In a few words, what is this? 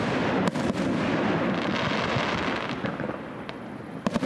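fireworks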